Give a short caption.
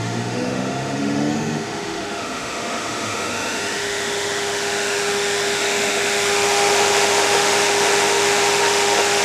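Electric bus's cooling fan running: a steady whirring hum with a strong rushing of air.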